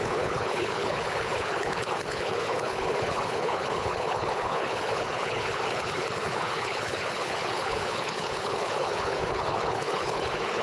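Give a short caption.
Steady rushing noise of a 7¼-inch gauge miniature railway train with a Black 5 locomotive on the move, even and unbroken throughout.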